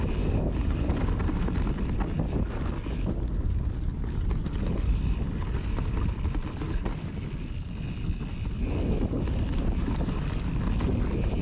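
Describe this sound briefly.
Wind buffeting the microphone of a chest-mounted action camera on a mountain bike riding a dirt trail, with tyres rolling and the bike rattling and knocking over rough ground.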